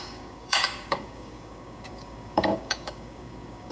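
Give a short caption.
A spoon clinking, tapping and scraping against a glass casserole dish while spreading a thin layer of tomato sauce: a couple of dozen irregular sharp clinks over a faint steady hum.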